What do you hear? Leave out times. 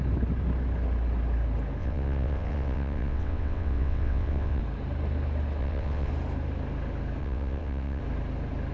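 Car engine running steadily.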